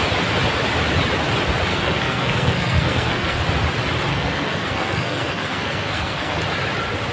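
Steady rushing hiss of wind through the surrounding foliage, with a low irregular rumble of wind buffeting the microphone.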